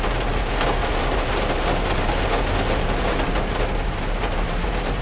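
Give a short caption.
Rain falling on a 1974 Valiant, heard from inside the car's cabin: a steady, even patter of many drops on the windshield and body.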